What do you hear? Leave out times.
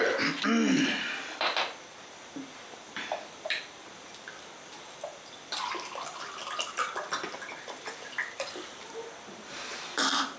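Close-miked mouth and drinking sounds.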